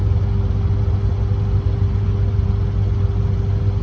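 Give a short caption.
Steady low machine hum with a constant faint whine over it, unchanging throughout.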